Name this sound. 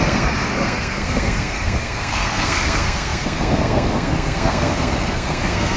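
waves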